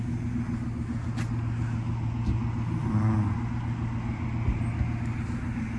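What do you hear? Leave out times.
A motor vehicle's engine running steadily, a low even hum.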